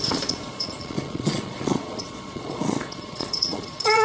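A cat purring faintly, then one short meow near the end.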